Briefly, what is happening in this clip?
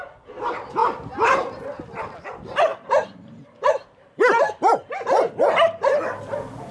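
Several shelter dogs barking.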